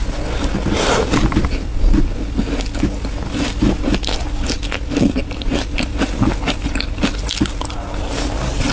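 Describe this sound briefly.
A person biting and chewing frozen matcha shaved ice: a dense, irregular run of crunches as the ice cracks between the teeth.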